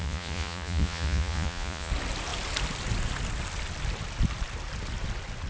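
Flowing river water with wind buffeting the microphone in a low, uneven rumble. There is a single thump about four seconds in, and the wind rumble dies down near the end.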